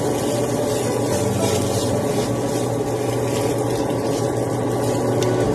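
Fried rice sizzling in a nonstick pan while a plastic rice paddle stirs and scrapes through it, over a steady hum.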